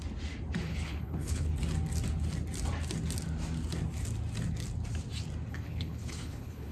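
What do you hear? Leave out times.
Palms rolling a red clay coil back and forth on a tabletop: faint, soft rubbing strokes in quick succession.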